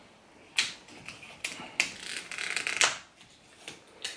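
Plastic shrink-wrap being torn and peeled off a mediabook, with several sharp crackles and a stretch of crinkling.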